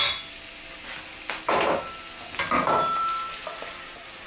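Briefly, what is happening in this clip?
Shrimp sizzling in a nonstick frying pan while a wooden spoon stirs them, clicking and scraping against the pan.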